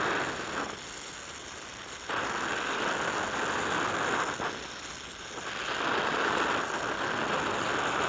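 Oxy-fuel welding torch flame hissing steadily while melting an open-root weld on carbon steel plate. The hiss drops off for a moment about half a second in and again about four and a half seconds in.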